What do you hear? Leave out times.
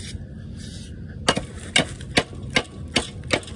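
A steel bar driven down again and again into a cylinder bore of an air-cooled Wisconsin V4 engine, busting out the rusted, crumbling remains of a seized piston.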